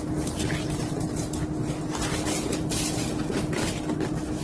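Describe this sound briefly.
Handling of a leather flap bag: soft rustling and a scatter of sharp clicks from its metal turn-lock and chain hardware.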